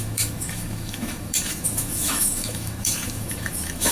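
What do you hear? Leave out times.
A spoon stirring ground carrot and tomato sauce in a glass bowl.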